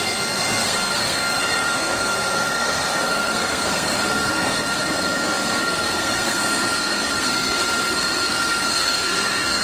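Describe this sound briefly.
Harrier's Rolls-Royce Pegasus turbofan running steadily.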